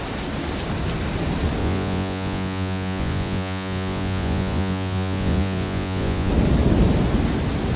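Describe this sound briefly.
Steady rain falling over a city.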